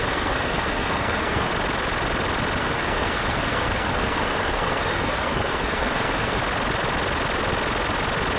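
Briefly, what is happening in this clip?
A loud, steady, harsh hiss with a fast rough crackle through it, unchanging throughout: the masking noise of a subliminal track, under which the affirmations are hidden.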